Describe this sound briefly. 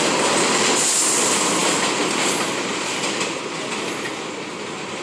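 New York City Subway 6 train passing on the elevated track, its wheels clattering over the rails.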